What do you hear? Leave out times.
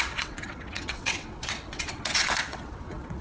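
Plastic toy race track and die-cast toy cars being handled: irregular sharp clicks and clattering taps.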